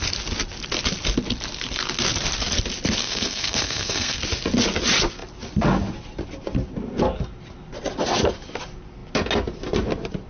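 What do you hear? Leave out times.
A Panini Immaculate Football card box being unwrapped and opened.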